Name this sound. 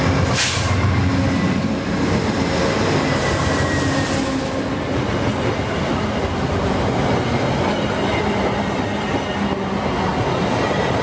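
passenger train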